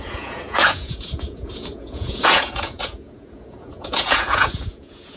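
Fingerboard rolling and scraping on plastic skatepark ramps in a few short bursts, with a sharp click of the board striking the ramp about half a second in.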